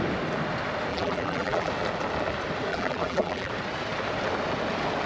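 Steady rumble of a vehicle moving slowly on a gravel road, with wind noise on the microphone, and one small knock about three and a half seconds in.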